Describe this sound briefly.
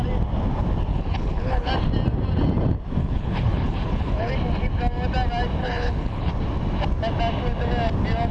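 Steady, loud wind noise buffeting the microphone of a camera flying under a paraglider.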